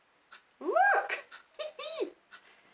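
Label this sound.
woman's voice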